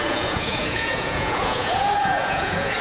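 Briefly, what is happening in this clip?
Live basketball game in a large gym: a basketball bouncing on the hardwood court under the continuous calls and chatter of players and spectators, echoing in the hall.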